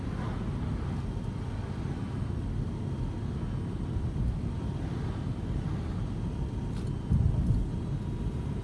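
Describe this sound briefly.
Car cabin noise while driving: a steady low road and engine rumble.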